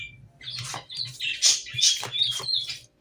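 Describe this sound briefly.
A small bird chirping and warbling almost without pause, over the soft clicks and riffles of a deck of cards being shuffled by hand.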